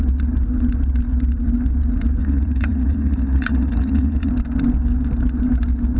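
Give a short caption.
Bicycle rolling over interlocking brick paving, heard through a camera mounted on the bike: a steady heavy rumble with a constant hum, sprinkled with many small clicks and rattles.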